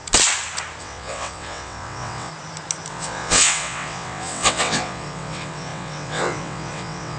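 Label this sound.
rifle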